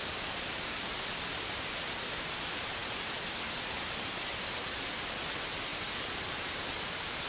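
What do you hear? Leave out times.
Steady static hiss, even and unchanging throughout, strongest in the high frequencies, with no other sound standing out.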